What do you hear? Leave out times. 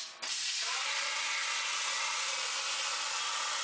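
Hobart Airforce 400 plasma cutter's arc cutting through metal tubing on a CNC tube cutter.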